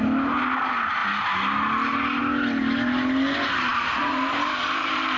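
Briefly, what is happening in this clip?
Vauxhall Omega drifting: its engine revs up and down again and again while the rear tyres squeal and skid across the tarmac.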